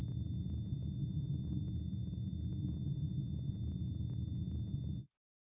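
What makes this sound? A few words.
drone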